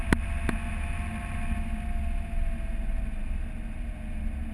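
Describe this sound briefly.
Mercedes-Benz Unimog running at road speed, a steady low engine and drivetrain rumble.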